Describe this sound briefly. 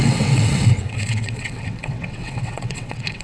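A scuba diver breathing through a regulator, heard underwater.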